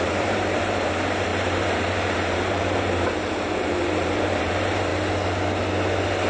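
Komatsu XT450L-2 tracked harvester's diesel engine and hydraulics running steadily while the head handles a felled tree, with a single sharp knock about three seconds in.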